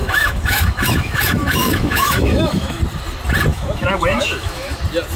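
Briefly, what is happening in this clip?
People talking in the background.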